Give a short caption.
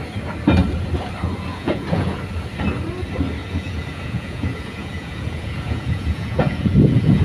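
Passenger coach of a steam-hauled heritage train rolling along jointed track: a steady rushing hiss with the wheels clicking and clattering over the rails.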